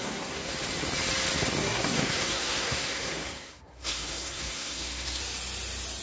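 Abrasive grinding wheel running against the steel blade of a billhook, a steady hiss as sparks fly. About three and a half seconds in it cuts off, and a second steady hiss with a low hum follows: paint being sprayed onto the blade.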